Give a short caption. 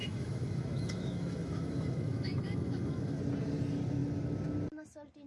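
Riding in an open-sided rickshaw in traffic.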